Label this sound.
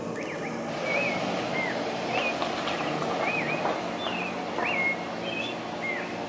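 bird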